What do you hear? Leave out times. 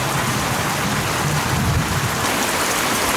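Steady rain falling on leaves and surfaces.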